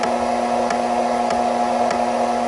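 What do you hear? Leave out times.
Floppy disk drive running.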